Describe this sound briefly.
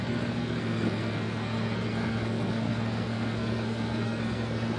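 Interior of a vehicle driving on a rain-soaked expressway: a steady low engine drone under a constant hiss of tyres on wet pavement, the drone shifting slightly in pitch a few times.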